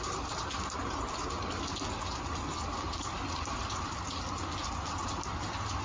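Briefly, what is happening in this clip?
Steady rain falling, with many small drops ticking close by.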